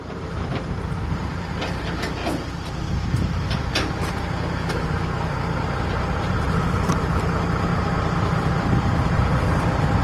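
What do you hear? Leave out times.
Diesel engine of a waste-hauling truck idling, heard close to the truck's wheels and underside.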